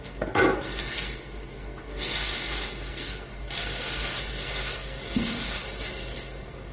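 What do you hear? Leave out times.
Dishes and utensils clinking and knocking at irregular intervals, with stretches of scraping or rustling between them; the loudest knock.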